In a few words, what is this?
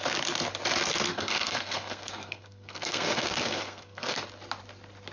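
plastic bag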